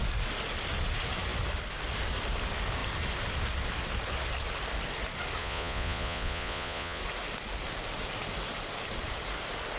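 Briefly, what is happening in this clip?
Steady sizzling hiss of a whole chicken roasting on banana leaves in a hot aluminium pot.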